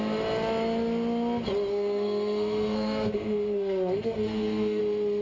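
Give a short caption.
Renault Clio race car's engine heard from inside the stripped cabin at full throttle.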